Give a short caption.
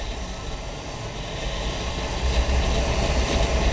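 Riding motorcycle heard from a camera on the bike: engine running under heavy wind rush on the microphone.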